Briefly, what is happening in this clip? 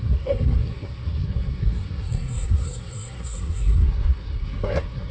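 Outdoor ambience.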